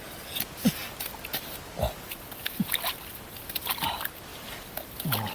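Knife blade digging and scraping into a wet, muddy bank, with sharp clicks and squelches, and short low falling vocal sounds about once a second.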